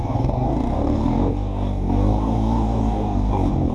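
Honda ATV engine running under way, easing off briefly about one and a half seconds in and then pulling again.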